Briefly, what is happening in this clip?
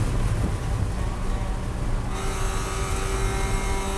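Spec Miata race car's four-cylinder engine running hard, pitch climbing slowly under acceleration with a few drops where the driver shifts or lifts, over steady road and wind noise.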